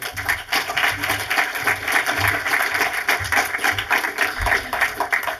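Audience applauding: a steady round of many people clapping that dies away near the end.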